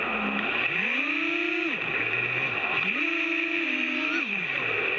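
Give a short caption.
FPV racing quadcopter's 2206 2400KV brushless motors and 5-inch props, heard from its onboard camera: a motor whine that swoops up and down sharply with each throttle punch.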